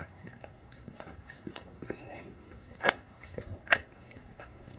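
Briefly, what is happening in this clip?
Shiba Inu licking and nibbling at a person's bare toes: soft wet licks and small mouth clicks.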